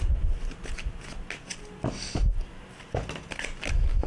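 A tarot deck being shuffled by hand: irregular crisp rustles and snaps of the cards, mixed with a few dull low thumps.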